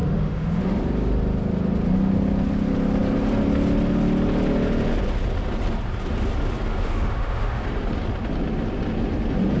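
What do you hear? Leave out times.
Car engine pulling hard under spirited driving over a steady low rumble of engine and road noise. The engine note climbs several times as it revs up.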